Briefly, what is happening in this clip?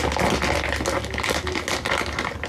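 Small clear plastic zip-top bag crinkling as it is opened and handled.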